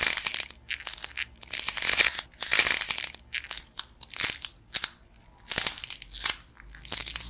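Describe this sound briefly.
Dried clay egg crackling as fingers squeeze and crush it, its hardened surface cracking over the soft clay inside.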